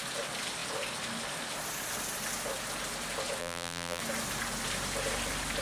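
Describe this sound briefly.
Steady heavy rain pouring onto wet pavement, an even dense patter of drops.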